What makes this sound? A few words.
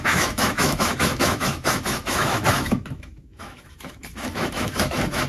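sandpaper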